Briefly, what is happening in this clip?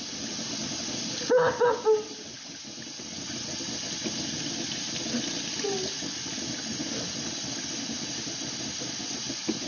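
Kitchen faucet running steadily, its stream splashing onto a person's head and into a stainless steel sink.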